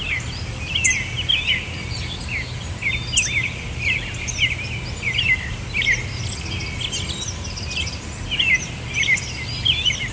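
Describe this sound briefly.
Many small birds chirping and twittering rapidly and without a break, over a steady low rumble.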